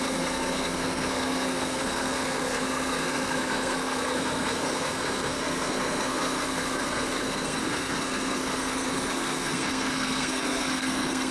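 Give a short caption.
Sinotruk Howo Max tractor head's diesel engine idling steadily, heard from inside the cab.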